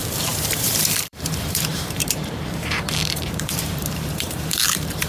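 Dry bamboo stalks, twigs and leaf litter crackling and snapping as gloved hands push through a dense bamboo clump. Scattered sharp snaps, with a louder burst of crackling near the end.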